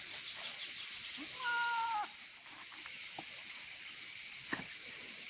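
A newborn goat kid bleats once, a short high cry about one and a half seconds in that drops in pitch at the end, over a steady high hiss of cicadas.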